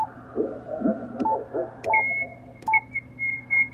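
Muffled sideband voices from the 40 m band coming through the Yaesu FTdx5000MP's speaker, with five short beeps from the radio as the Shift control is stepped. About halfway in, a steady high-pitched whistle of interference comes in and holds.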